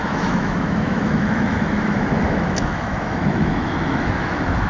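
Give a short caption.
Steady outdoor noise of wind on the microphone, with a low traffic rumble that swells and fades.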